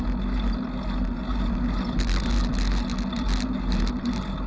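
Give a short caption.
Noise of a bicycle being ridden: a loud, steady rumble with constant small clicks and rattles from the bike.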